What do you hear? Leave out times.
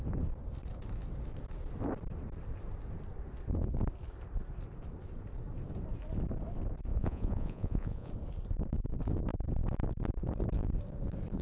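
Wind buffeting the phone's microphone while riding a bicycle, a loud, unsteady rumble with scattered small rattles and clicks.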